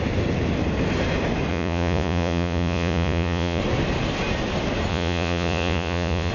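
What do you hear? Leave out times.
Intermodal freight cars, loaded with trailers and containers, rolling past at speed: a steady, loud rumble and rattle of steel wheels on rail.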